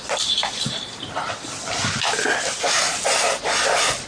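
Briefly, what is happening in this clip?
Kittens playing: scattered short scratchy rustles, light clicks and taps of small paws and claws on surfaces and toys.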